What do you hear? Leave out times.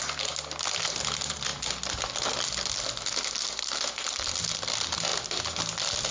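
Plastic candy bag crinkling and crackling irregularly as hands work at it to open it.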